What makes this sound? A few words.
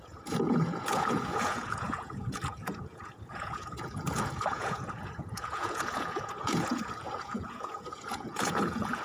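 waves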